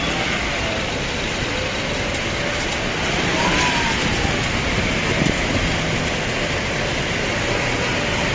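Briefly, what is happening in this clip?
Road traffic on a busy city street: a steady rumble of passing cars and trucks, with a faint wavering engine hum.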